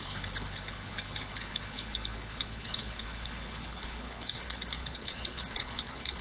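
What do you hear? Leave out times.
Insects trilling in a steady, high-pitched chorus of rapid pulses, with a low rumble underneath.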